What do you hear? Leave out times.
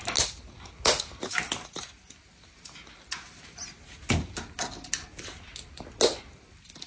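Scarlet macaws crunching and cracking snack food with their beaks.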